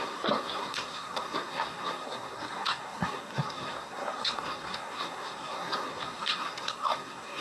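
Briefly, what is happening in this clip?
Close-up mouth sounds of a person chewing beef tripe and rice: many irregular wet smacks and clicks, with a few sharper crunches.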